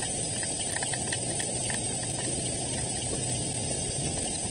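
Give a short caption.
Steady hiss of rain falling on the leaves around the nest.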